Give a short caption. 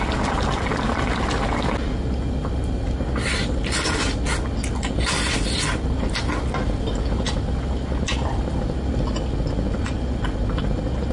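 Ramyeon broth bubbling and crackling in a wok on a portable gas burner.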